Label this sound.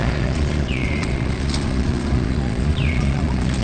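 animal call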